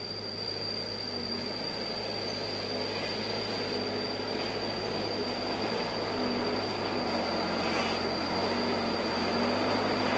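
Diesel dump truck engine running as the truck approaches on a gravel road, growing steadily louder, with a steady high-pitched whine above it.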